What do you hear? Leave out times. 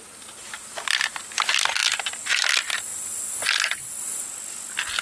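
Plastic housing of a partly disassembled Chinese Stihl-copy chainsaw knocking and clicking as the powerhead is lifted and tilted by hand.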